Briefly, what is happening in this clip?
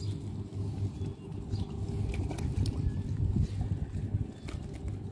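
Canada geese giving a few short calls at intervals, with scattered clicks over a steady low rumble.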